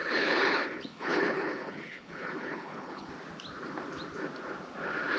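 A person breathing hard while hurrying uphill on foot: several breaths, each about a second long, with a few faint short bird chirps.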